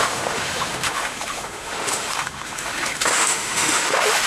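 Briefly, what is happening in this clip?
Water splashing and sloshing, with several louder splashes at irregular intervals.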